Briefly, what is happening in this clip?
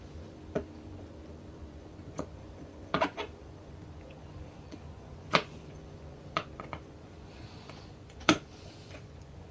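Scattered light metallic clicks and taps of pliers fitting a small clip onto a gear shaft in an open aluminium engine crankcase, irregular.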